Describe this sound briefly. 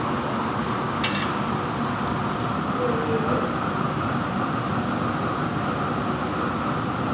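Steady roar of a glassblowing hot shop's gas-fired furnace and glory hole burners.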